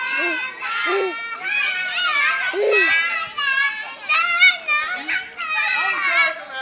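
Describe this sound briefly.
Several young children shrieking and shouting at play, many high voices overlapping.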